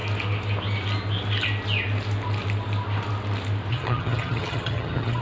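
Fingers kneading cooked rice and dal on a steel plate, giving soft wet squishing and light sticky clicks, loudest about a second or two in. Under it runs a steady low hum that pulses rapidly.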